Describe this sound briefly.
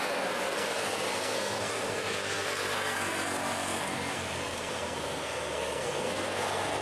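Road traffic on a steep climb: motorcycles passing.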